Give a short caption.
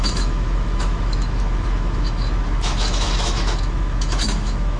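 JOST semi-trailer landing gear being cranked down by hand, the crank and gearbox giving an irregular run of light metallic clicks and clinks. Under it runs the steady low hum of the idling truck.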